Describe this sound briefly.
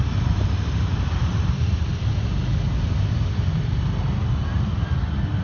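Many motorcycle engines running together in a slow road procession, a steady low rumble throughout.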